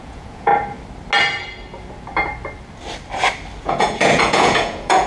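Steel air-suspension parts clanking and clinking against the truck frame as they are handled and fitted, each knock ringing briefly. A few separate knocks come in the first half, then a quicker cluster of clanks a little past the middle.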